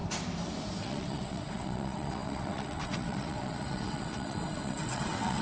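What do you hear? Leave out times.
Tube chamfering machine (CH80AV) running steadily under its electric motor.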